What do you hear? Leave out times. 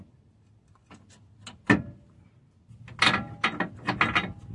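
Hydraulic bottle jack under the engine being let down, with metallic clicks and creaks as the engine settles onto loosely bolted motor mounts.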